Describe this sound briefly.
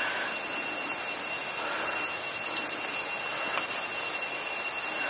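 Evening insect chorus in the forest: a steady, faint, high-pitched drone, with a few soft short calls now and then.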